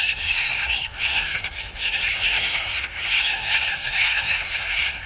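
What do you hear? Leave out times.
A large flock of birds calling together, a continuous chorus of many overlapping high, wavering calls.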